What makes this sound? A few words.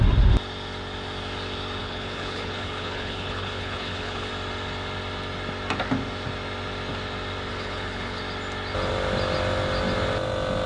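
train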